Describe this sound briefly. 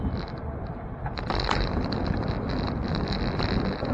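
Riding noise from a bicycle-mounted camera rolling over city pavement: a steady low rumble of tyres and wind on the microphone.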